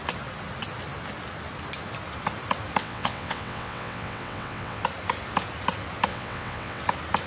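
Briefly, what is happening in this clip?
Pileated woodpecker chiselling into a tree trunk.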